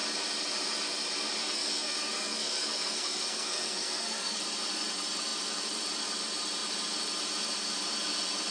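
Grizzly G3616 milling machine running steadily, a steady hum with several fixed tones, as its fly cutter takes a finishing pass across a cold-rolled steel cylinder head under power feed.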